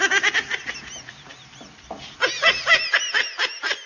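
High-pitched cackling in fast, repeated short bursts that settle into a regular pulse of about four or five a second near the end.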